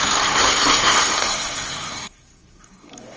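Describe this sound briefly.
Electric hand drill boring a hole through a PVC pipe reducer. It runs in two spells.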